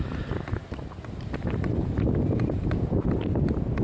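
Sliotar bouncing on the boss of a hurley, a run of light taps about three a second, over wind rumbling on the microphone.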